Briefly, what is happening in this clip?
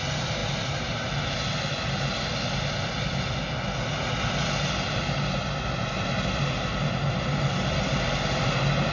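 Boeing 777 auxiliary power unit, a small gas-turbine engine in the tail cone, running: a steady jet roar with several high whining tones.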